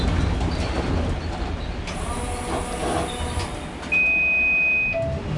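Bombardier Flexity Outlook streetcar running on its rails, heard from inside the car: a steady low rumble, with a brief high squeal and hiss about two seconds in. About four seconds in, a steady high beep lasting about a second cuts in, louder than the ride noise.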